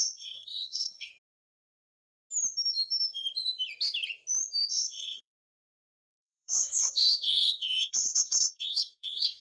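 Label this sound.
flycatcher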